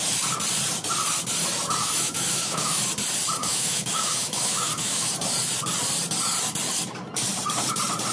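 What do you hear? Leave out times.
Gravity-feed paint spray gun spraying, a steady hiss of compressed air and atomised paint.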